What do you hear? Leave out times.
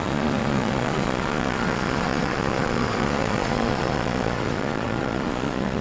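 Steady low hum and hiss of a ship's onboard machinery and ventilation.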